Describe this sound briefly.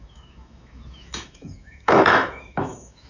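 Sharp knocks and taps of boiled eggs and wooden bowls against a wooden table and dishes, as eggshells are cracked and peeled and wooden bowls set down.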